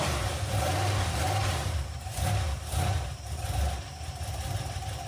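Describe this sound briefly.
Carbureted iron-block 5.3 L LM7 V8 with a mild BTR Stage 2 truck cam, just fired up on a run stand and running through headers and mufflers, held at a raised speed by hand at the carburetor.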